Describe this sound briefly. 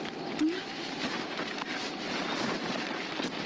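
Continuous rustling of nylon tent fabric and a plastic tarp groundsheet rubbing against the camera's microphone.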